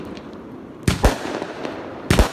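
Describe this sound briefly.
Consumer fireworks going off.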